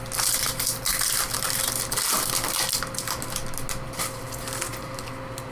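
Foil wrapper of a Topps Chrome baseball card pack crinkling and tearing as it is opened, in irregular crackly bursts, followed by the cards being handled and shuffled.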